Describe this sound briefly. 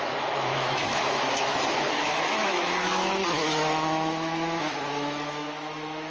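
A Škoda Fabia rally car's engine running at full throttle past the listener, with a loud rushing noise.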